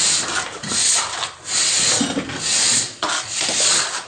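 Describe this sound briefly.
A hand tool scraping and rubbing against old wooden ceiling boards and plaster in quick, irregular strokes.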